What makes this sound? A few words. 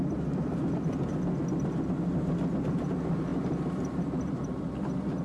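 excavator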